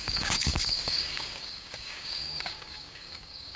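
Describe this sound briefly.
Crickets trilling steadily in a high pulsing chirr, with short scrapes and rustles of soil and leaf litter as a knife digs and a gloved hand pulls mushrooms from the ground.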